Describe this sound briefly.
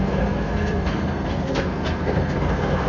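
Freight cars of a slow-moving BNSF mixed freight train, boxcars and tank cars, rolling past with steady wheel-on-rail noise. The noise swells now and then.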